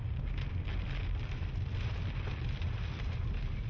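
Rain falling on a moving car during a severe thunderstorm, heard from inside the cabin over a steady low rumble of wind and road.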